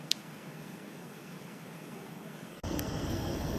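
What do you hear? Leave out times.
Small gas camp stove being lit: a short hiss of gas.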